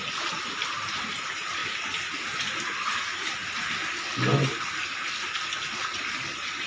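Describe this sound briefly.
Piglets feeding together in a concrete pen: a steady rushing, water-like noise throughout.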